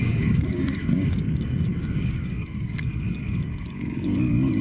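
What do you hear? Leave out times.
Kawasaki KX two-stroke motocross bike engine under hard riding, its revs repeatedly rising and dropping with throttle and gear changes.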